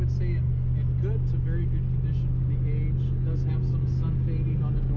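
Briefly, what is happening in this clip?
A steady low engine hum, heard from inside the cabin of a 1967 Plymouth Fury III, running at an even level without change.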